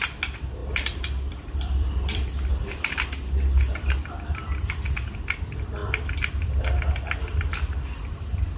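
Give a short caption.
Irregular light metallic clicks and knocks from a Bervin BMB-A1932 TV wall bracket's metal parts and a screwdriver as they are handled.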